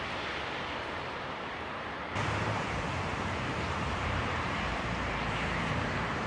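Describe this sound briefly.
Steady outdoor noise with a low rumble, no distinct event.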